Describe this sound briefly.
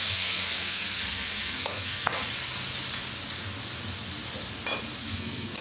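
Pork tongue pieces, garlic and marinade sizzling steadily as they fry in a wok, with a metal spatula stirring and knocking against the pan now and then.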